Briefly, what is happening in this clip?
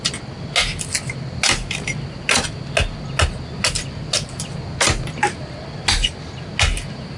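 Chopping blows on wood or bamboo.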